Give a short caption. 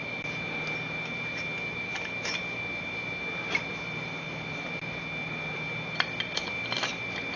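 Light clicks and taps of small metal parts of an electric drill motor being handled and fitted together: washer, armature shaft, fan and end housing. The clicks come singly and in small clusters, about a dozen in all, over a faint steady high-pitched tone.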